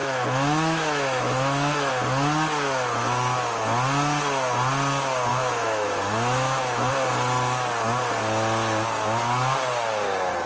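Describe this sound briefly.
Stihl MS170 two-stroke chainsaw running while carving into a wooden post, its engine pitch rising and falling as the throttle is worked.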